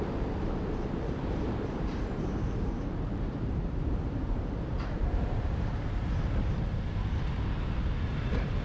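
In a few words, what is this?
traffic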